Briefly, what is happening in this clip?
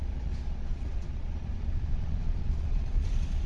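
Steady low rumble of a double-decker bus running, heard from inside on the upper deck.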